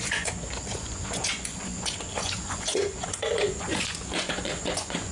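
Close-up eating sounds: people chewing fried rice, with frequent small sharp clicks and smacks. There are two brief hummed murmurs about halfway through.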